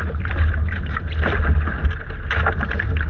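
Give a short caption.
Water slapping and splashing against a Laser dinghy's hull, with many small sharp knocks and clicks. A steady low rumble of wind buffets the deck-mounted camera's microphone.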